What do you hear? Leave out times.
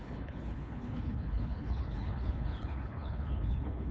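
Steady low background noise of an open-air yard.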